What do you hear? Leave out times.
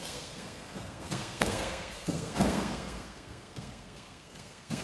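Thuds of judoka landing on tatami mats after flips over a row of bent-over partners, with running footfalls on the mats between them. Several separate impacts.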